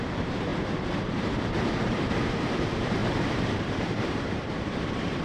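Steady rush of wind and road noise with the Yamaha FZ-09's inline-three engine running underneath, as the bike, which has no windscreen, gathers speed at highway pace.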